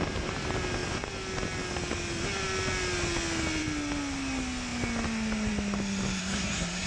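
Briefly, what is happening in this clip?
Inline-four engine of a 2019 BMW S1000RR with an Akrapovic exhaust at full throttle.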